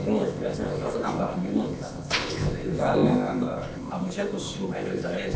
berlin, urban hospital - waiting room
urban hospital, emergency unit, waiting room
Berlin, Germany, January 2010